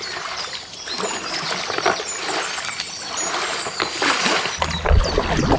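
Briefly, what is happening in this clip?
Canoe paddles dipping and pulling through calm river water, with drips and light splashes.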